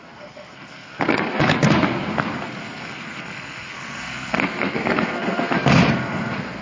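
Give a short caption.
Fireworks display: volleys of sharp bangs and crackles in clusters.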